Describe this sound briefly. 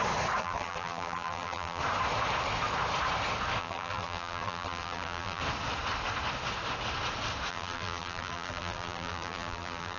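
Steam train running past on the rails: a dense rattle of wheels and cars with quick clicking and steam hiss, fading steadily as it draws away.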